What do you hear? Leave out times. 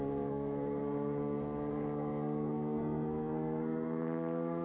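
Kawasaki ZX-10RR's inline-four engine, heard on board through an Arrow exhaust with the baffle (dB killer) removed. The exhaust note climbs slowly and steadily in pitch as the bike pulls in one gear.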